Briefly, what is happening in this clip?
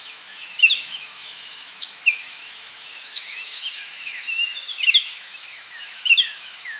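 Forest bird chorus: many birds chirping and trilling.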